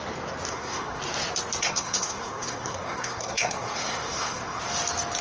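Scattered sharp clicks and light ticks: a quick cluster about one and a half seconds in, then single louder clicks a little past the middle and near the end. A faint steady high tone is heard twice in the second half.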